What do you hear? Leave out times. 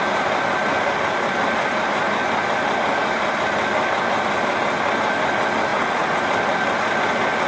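Diesel engine of a JR Hokkaido KiHa 40 series railcar idling, a steady, unchanging drone with a thin high whine on top.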